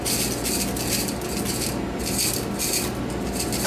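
Candy sprinkles being scattered over muffin batter in a muffin tin: faint, on-and-off light rattling over a steady low hum.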